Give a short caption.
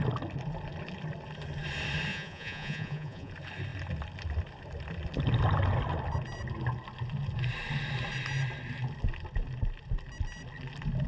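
Underwater sound heard through a camera housing.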